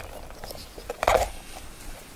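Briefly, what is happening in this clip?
A knife cutting around the stem of a red bell pepper: crisp crunching and tearing of the pepper's firm flesh.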